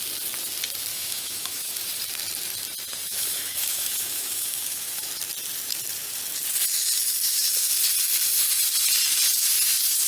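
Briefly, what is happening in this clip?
A steak sizzling as it sears on a hot stone over campfire embers.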